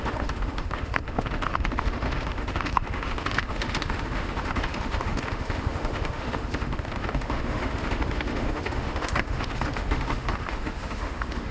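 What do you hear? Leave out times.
Mountain bike rattling down a rough rocky trail: tyres rolling over rock with many knocks and clatters from the bike, over a steady rush of ride noise.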